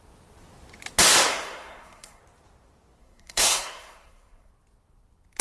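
Three shots from a Taurus Circuit Judge, a .410-bore / .45 Colt revolving carbine, about two seconds apart, each a sharp crack with a fading echo; the first has the longest tail. A faint click comes just before each shot.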